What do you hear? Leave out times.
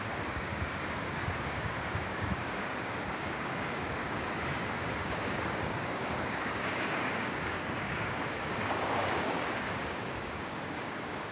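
Sea surf washing up a flat sandy beach.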